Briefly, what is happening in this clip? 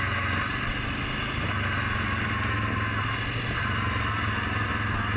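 Suzuki KingQuad 750 ATV's single-cylinder four-stroke engine running under way on a dirt trail, its pitch rising and falling with the throttle.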